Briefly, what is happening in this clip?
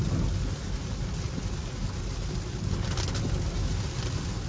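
Steady cabin road noise from a Hyundai Ioniq 5 electric car driving on a wet road: a low rumble from the tyres with an even hiss of water and rain, and no engine note.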